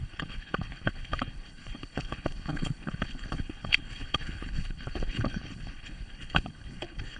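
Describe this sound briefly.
Mountain bike ridden down a rough dirt and stone singletrack, heard from on the bike: tyres crunching over the trail, with frequent sharp knocks and rattles from the bike over the bumps and a low rumble underneath.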